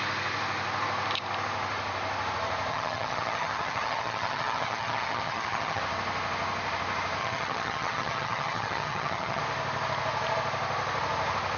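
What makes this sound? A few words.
motorcycle engine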